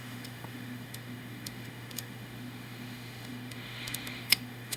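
Light clicks and small knocks of scooter variator parts being handled and turned in the hand, over a steady low hum; two sharper clicks near the end.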